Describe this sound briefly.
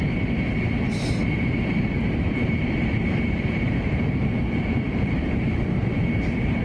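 Running noise inside an E7/W7-series Hokuriku Shinkansen car at speed.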